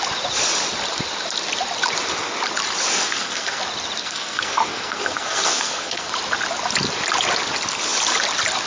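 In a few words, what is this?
water lapping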